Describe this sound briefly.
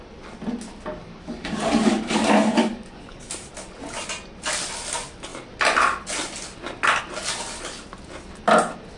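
Close handling noises of chocolate-filled biscuits being broken and pulled apart in the fingers.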